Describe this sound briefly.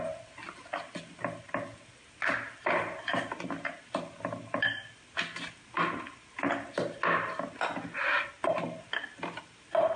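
Wooden rolling pin knocking and clacking against a round metal rolling board as paratha dough is rolled out.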